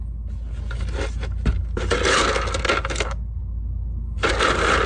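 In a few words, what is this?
pebbles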